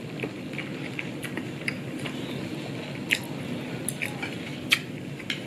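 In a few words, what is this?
chopsticks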